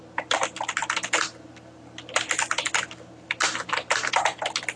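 Typing on a computer keyboard, in three quick runs of keystrokes separated by short pauses.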